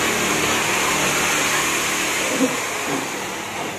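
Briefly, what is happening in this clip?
A power or air tool running in short bursts, a loud hiss over a low hum.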